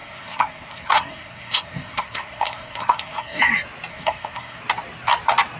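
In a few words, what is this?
plastic clicks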